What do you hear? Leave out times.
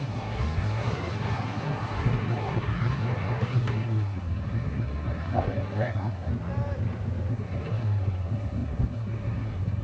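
Land Rover Defender 90's engine working at low speed as it crawls up a steep dirt slope, its revs rising and easing off several times.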